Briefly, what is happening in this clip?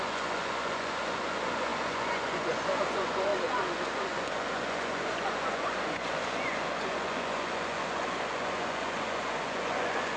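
Shallow stream water rushing steadily over a rocky bed.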